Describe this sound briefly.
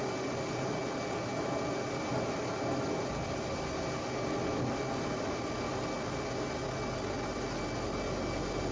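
F-18 cockpit noise: a steady rush of jet engine and airflow with a few held whining tones, as the jet comes in to land.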